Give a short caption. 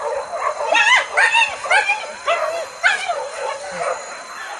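Pack of hunting dogs yelping and baying on a wild boar chase, many high cries overlapping without a break.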